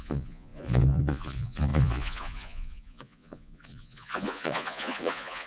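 A hooked chain pickerel splashing and thrashing at the surface beside a kayak as it is brought in and scooped into a landing net. Two loud thumps come about one and two seconds in.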